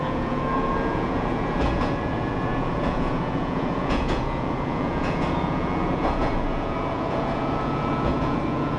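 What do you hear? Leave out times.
Shigaraki Kohgen Railway diesel railcar running along the track.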